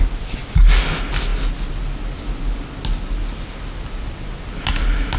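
Computer mouse clicks: one about three seconds in and two near the end, over quiet room tone, with a soft rustle about a second in.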